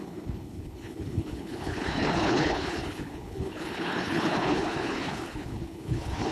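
Small sea waves breaking and washing up a sandy shore, swelling twice, with wind rumbling on the microphone.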